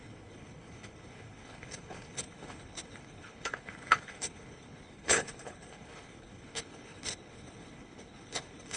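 Crickets trilling steadily. Over them come handling noises from a hurricane kerosene lantern and a matchbox: a couple of sharp clicks, then a louder brief rasp about halfway through, followed by a few small ticks.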